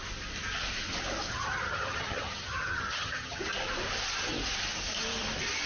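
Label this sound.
kitchenware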